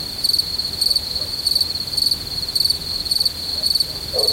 Carrapichana - Night ambiance Crickets Dogs Church
Night ambience recorded in Carrapichana (Celorico da Beira) with a tascam DR40. Crickets, dogs barking, curch bell. I believe that are crickets, please correct me if i'm wrong.
ambiance, barking, background, ambient, night, dogs, field-recording, ambience, celorico-da-beira, carrapichana, church, bell, portugal